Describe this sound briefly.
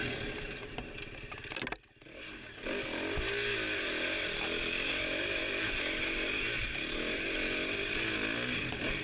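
KTM dirt bike engine revving up and down as the throttle is worked along a tight, rocky trail, with the clatter of the bike over stones, heard from a helmet-mounted camera.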